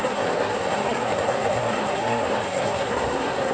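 Steady whirring hum of a film projector running, with a fast, even ticking in it and no change in level.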